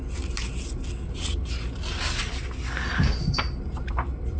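Comic book pages being handled and turned: soft paper rustling with a few light ticks, faint.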